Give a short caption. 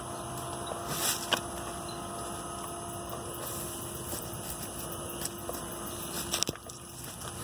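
A steady hum holding one constant tone over an even background noise.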